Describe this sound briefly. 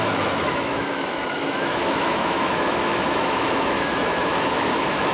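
Truck engine running, fed on white gasoline vapor through a ducted intake.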